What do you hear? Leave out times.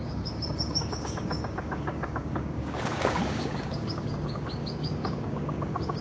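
Hooded merganser ducklings peeping: repeated short series of high-pitched peeps, on and off, over a steady low rumble.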